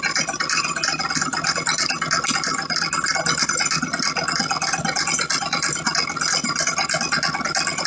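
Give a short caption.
Mamod and Wilesco live-steam toy engines running: a fast, even patter of exhaust beats over steady steam hiss and spitting water.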